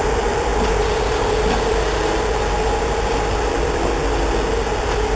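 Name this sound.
train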